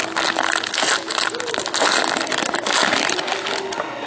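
Shiny foil trading-card pack wrapper being torn open and crumpled by hand: a run of irregular crinkling crackles.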